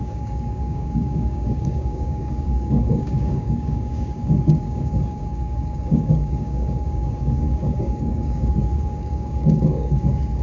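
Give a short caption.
Low running rumble of an electric commuter train heard from inside the carriage while under way, rising and falling with louder spells now and then. A thin, steady high hum runs under it.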